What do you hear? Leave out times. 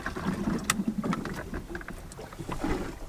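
Water slapping and sloshing against the hull of a small open boat drifting with the engine off, with wind on the microphone and scattered sharp knocks from gear in the boat.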